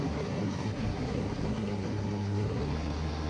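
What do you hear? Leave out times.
Passenger speedboat's motor running loud and steady with a deep drone, under the rush of water and wind along the hull.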